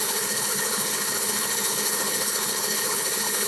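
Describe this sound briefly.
Metal lathe running with its cutting tool taking a continuous cut on a spinning metal workpiece, throwing off chips: a steady machining sound with a thin, high whine.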